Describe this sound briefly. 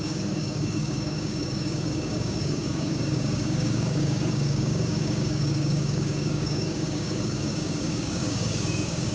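Steady outdoor background noise.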